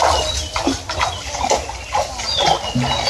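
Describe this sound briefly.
Domestic fowl clucking in short, irregular calls, with a few high falling chirps.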